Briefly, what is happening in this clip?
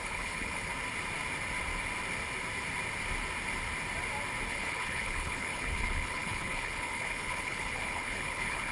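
Steady rush of river rapids flowing under and around the bridge.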